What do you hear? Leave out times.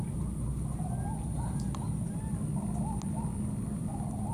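Many short, arched animal calls, repeated again and again with no pause, over a steady low rumble and a steady high hiss.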